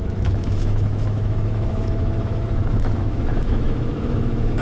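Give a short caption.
Tow truck driving with a vehicle in tow, heard from inside the cab: a steady low engine and road rumble.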